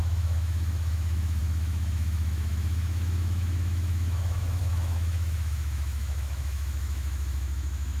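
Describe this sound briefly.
Small boat's motor running steadily with a low, even drone.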